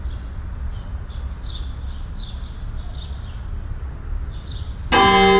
wilwerdange, church bells
The church of Wilwerdange stands close to the main street. The sound of the passing by traffic and the 18.00 church bells.
Wilwerdange, Kirchenglocken
Die Kirche von Wilwerdange steht nah an der Hauptstraße. Das Geräusch von vorbeifahrendem Verkehr und die 18.00 Uhr-Glocken.
Wilwerdange, cloches de l'église
L’église de Wilwerdange est située à proximité de la rue principale. Dans le lointain, on entend le trafic qui passe et le carillon de 18h00 de l’église.
Project - Klangraum Our - topographic field recordings, sound objects and social ambiences